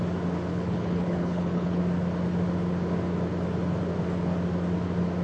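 Steady low hum with an even hiss over it: constant background room noise, with no change in pitch or level.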